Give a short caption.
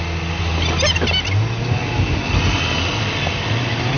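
Car driving on an expressway: steady engine and road noise.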